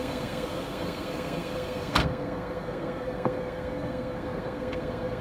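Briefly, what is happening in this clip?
Steady wind noise of a snowstorm around the van.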